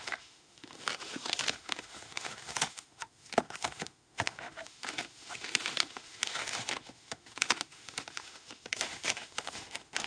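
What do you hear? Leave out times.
Clear plastic packaging, the parts bags and shrink-wrap of an RC lift kit, crinkling and rustling as it is handled, in irregular spells of crackling with short pauses between them.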